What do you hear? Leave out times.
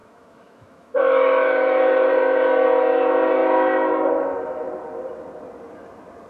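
Nathan Airchime K5HL five-chime air horn on a CN ES44AC lead locomotive sounding one long, loud blast.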